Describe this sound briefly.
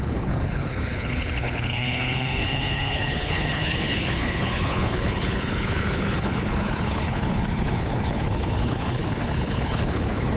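Single-cylinder two-stroke engine of an IAME KA100 rental kart heard onboard at racing speed.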